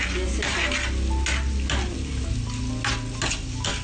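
Metal spoon stirring and scraping liver masala gravy across a flat tawa griddle, about seven short scrapes with a pause in the middle, over the sizzle of the frying gravy.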